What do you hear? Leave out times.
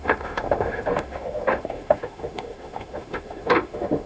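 Underwater sound picked up through a camera housing in a baited crab pot: irregular small clicks and taps, with a few louder knocks scattered through. A faint low hum sits underneath.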